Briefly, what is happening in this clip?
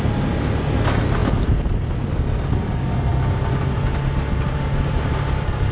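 Side-by-side UTV engine running steadily while driving.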